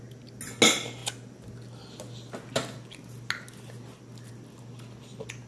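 Cutlery knocking against ceramic dishes at a dinner table: a few separate clinks, the loudest about a second in, over a faint steady low hum.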